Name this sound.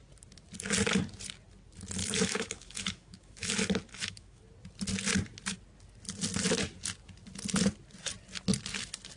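slime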